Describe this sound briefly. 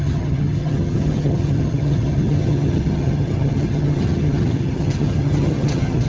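Train wheels clicking steadily over rail joints as a train rolls through, over a continuous rumble.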